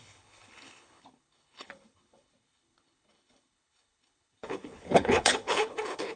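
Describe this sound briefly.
Scattered knocks and clunks of metal and wood as a marine diesel engine is manoeuvred by hand onto its mounts.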